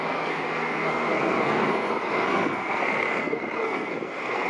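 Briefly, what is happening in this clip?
SRT diesel-electric locomotive approaching slowly.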